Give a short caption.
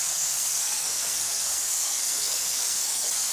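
Stream and small waterfall rushing steadily: a constant, even hiss of falling and flowing water that does not change.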